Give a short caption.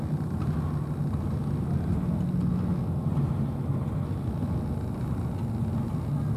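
Steady low rumble of motor traffic, with a faint hum running through it and no clear change.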